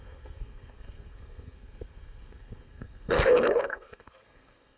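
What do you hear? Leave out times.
Water moving around an action camera held underwater, heard through its housing: a low rumble of water stirred by hands releasing a fish.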